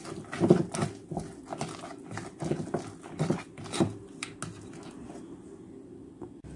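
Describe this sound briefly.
Spatula stirring thick cake batter with walnuts in a glass bowl: irregular knocks and scrapes against the glass, one sharper knock early.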